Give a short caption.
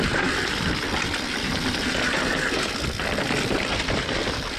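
Mountain bike rolling over a rough, rocky dirt trail: tyres rumbling on dirt and stones with frequent knocks and rattles from the bike, and wind buffeting the microphone.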